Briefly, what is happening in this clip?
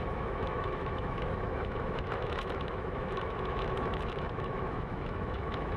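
Steady wind noise and road rumble on a GoPro Hero 3's microphone as a road bike rolls along.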